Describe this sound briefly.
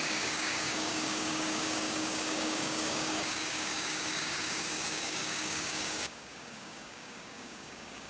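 Bottling-line machinery: a rotary bottle filler running with a loud steady hiss and a low hum.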